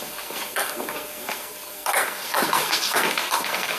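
Table tennis ball being struck by bats and bouncing on the table during a rally: a few faint taps, then from about two seconds in a quick run of sharp clicks.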